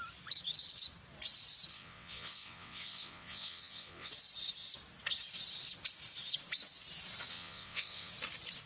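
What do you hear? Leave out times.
Baby long-tailed macaque screaming in distress.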